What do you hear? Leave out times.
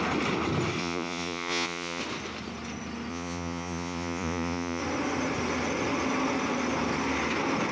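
Tata Hitachi 200 hydraulic excavator's diesel engine running steadily under load.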